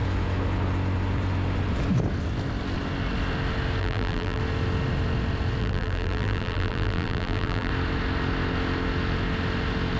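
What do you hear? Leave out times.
A motor scooter runs at steady speed along a road: a constant engine drone with wind rush on the microphone.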